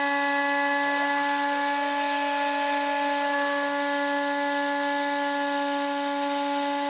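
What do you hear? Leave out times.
CNC milling machine spindle running with a small cutter machining an aluminium plate: a steady spindle whine.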